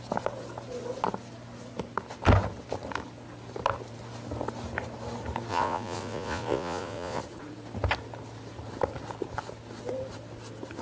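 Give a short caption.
Blocks of baking soda crumbled and squeezed between gloved hands.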